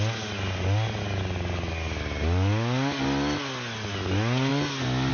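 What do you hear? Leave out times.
Two-stroke chainsaw with a freshly sharpened chain cutting into juniper.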